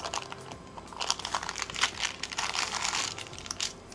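A paper sheet rustling and crinkling as it is handled, with scattered light clicks.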